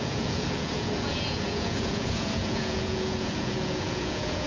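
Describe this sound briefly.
Interior of a 2004 New Flyer D40LF diesel city bus underway.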